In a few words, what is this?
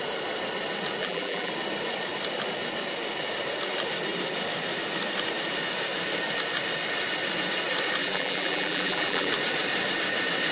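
camera shutter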